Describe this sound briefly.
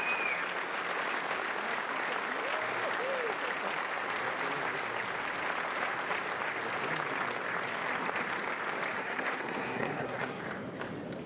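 A large audience applauding steadily after a performance.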